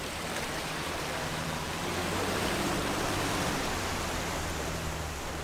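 A small motorboat's engine running with a low, steady hum as it powers away, its propeller churning the lock water into a loud rushing wash that swells about halfway through.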